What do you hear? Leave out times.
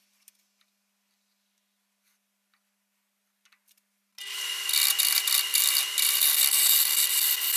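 Wood lathe running while a hand-held flat tool cuts a spinning wooden handle blank: a steady hiss of shaving wood over the motor's hum.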